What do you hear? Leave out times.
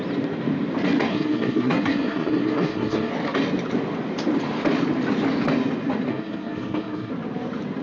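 Dainik Superfast Express passenger train pulling out slowly, its wheels giving irregular sharp clanks and knocks over the rail joints above a steady rumble.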